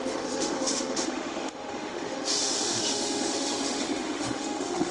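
BTZ-5276-04 trolleybus air compressor running at a stop with a steady, fast rattling buzz. A steady hiss joins about halfway through, and there are a few sharp clicks.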